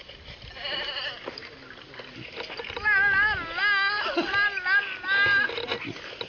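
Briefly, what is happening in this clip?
High-pitched voices singing with a fast, wavering vibrato.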